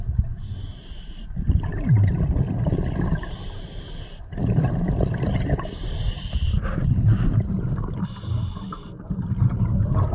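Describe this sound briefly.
Scuba diver breathing through a regulator underwater.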